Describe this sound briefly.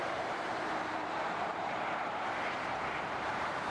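Road traffic of lorries and cars passing below: a steady rush of tyre and engine noise, with the low hum of heavy lorry engines beneath it.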